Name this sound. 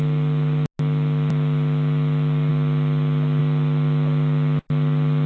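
electrical hum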